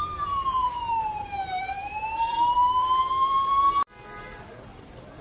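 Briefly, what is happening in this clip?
An emergency vehicle's siren wailing.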